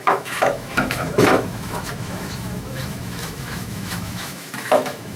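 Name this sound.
grooming tools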